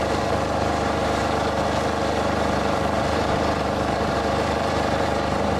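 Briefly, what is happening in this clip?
Ford F-250 turbo-diesel V8 revved hard in a burnout, its rear tyres spinning on the pavement and making smoke.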